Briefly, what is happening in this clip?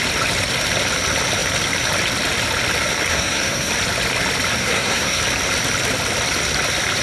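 Backyard pond waterfall: water spilling and trickling steadily into the pond.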